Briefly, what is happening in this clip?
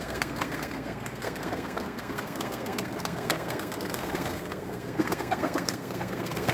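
A flock of Pakistani high-flyer pigeons cooing steadily in a loft, with many short clicks and wing flutters among them.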